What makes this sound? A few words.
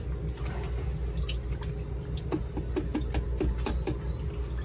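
kettle filling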